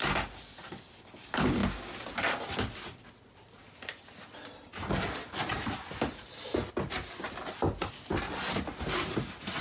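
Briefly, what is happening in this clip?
Cardboard box being opened by hand: a few sharp knocks and thuds from the cardboard and its flaps.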